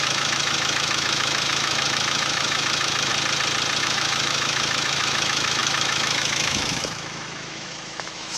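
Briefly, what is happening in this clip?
The 2016 Ford Ranger's 2.2-litre four-cylinder turbo diesel idling steadily.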